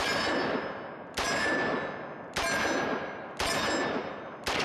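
Smith & Wesson 586 .357 Magnum revolver fired one-handed: five shots about a second apart, each followed by a long fading echo.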